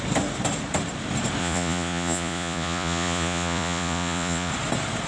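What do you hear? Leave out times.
Pakistan Railways GMU-15 diesel locomotive and three passenger coaches rolling past close by as the train pulls into the station. The engine is running and the wheels clack over the rail joints.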